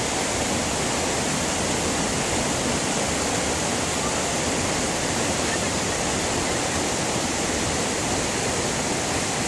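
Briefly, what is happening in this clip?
Floodwater from an overflowing reservoir pouring over a low spillway weir and rushing down over rock slabs: a steady, loud rushing of water.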